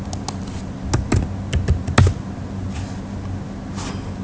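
Computer keyboard typing: a dozen or so scattered key taps, one sharper and louder about two seconds in, over a steady low electrical hum.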